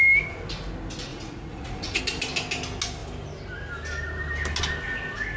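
Young white-rumped shama calling: a clear whistled note, rising then held, ends about half a second in. A quick run of about six sharp ticks comes around two seconds in, and a fainter, long, steady whistle sounds near the end.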